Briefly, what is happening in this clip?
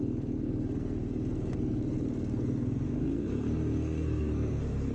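Linhai 300 2x4 ATV engine running steadily as the quad is ridden along a dirt track.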